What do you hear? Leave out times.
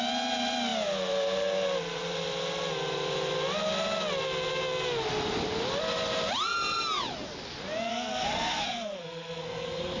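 Multirotor drone's electric motors and propellers whining, rising and falling in pitch as the throttle changes.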